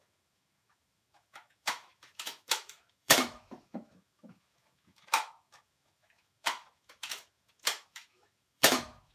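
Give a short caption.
Nerf Rival Knockout spring blaster firing foam balls.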